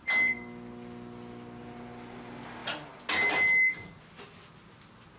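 Microwave oven started with a click and a short beep, then running with a steady electrical hum from its transformer and magnetron. Near the middle the hum stops, and a longer beep comes with a louder clatter as the cycle ends and the door is opened.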